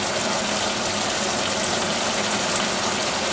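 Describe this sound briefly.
Pot of water boiling on the stove with sausages and squid-ink spaghetti cooking in it.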